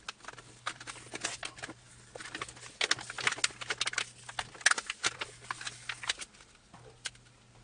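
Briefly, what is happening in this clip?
Old, damaged polarizer film being peeled by hand off an LCD panel's glass plate, little by little: irregular crackling and ticking in clusters as the strong glue lets go.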